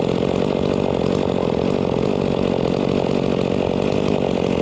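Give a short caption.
Gas chainsaw cutting a tree trunk at full throttle, its pitch wavering under load.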